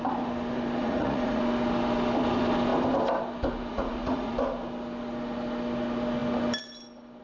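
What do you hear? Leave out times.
Steady hum of a milling machine with a rushing noise over it and a few light knocks.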